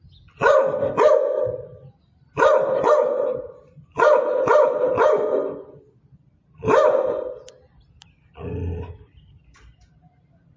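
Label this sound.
dog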